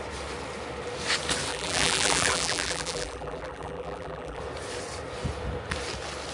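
Pruning shears snipping mandarin branches: a few sharp clicks, with a louder rustle of leaves and twigs about one and a half seconds in, over a faint steady hum.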